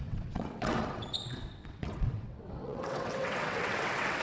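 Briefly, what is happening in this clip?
A squash rally.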